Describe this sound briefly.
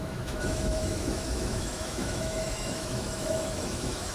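Blackpool Centenary tram squealing as it runs, heard from inside the car. A loud, steady high squeal on two pitches fades and returns several times over the tram's running noise.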